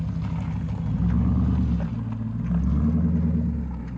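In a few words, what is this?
car exhaust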